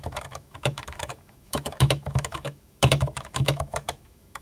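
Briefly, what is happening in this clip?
Touch typing on a Realforce 87U tenkeyless keyboard with Topre switches: runs of quick keystrokes in bursts, broken by short pauses.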